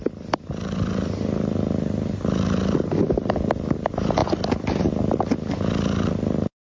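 Domestic cat purring close to the microphone, with rustling and scratching of the cardboard box it is rolling in; the sound cuts off suddenly near the end.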